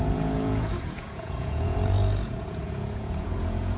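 Tour boat's motor running steadily with a low hum while the boat moves along the channel.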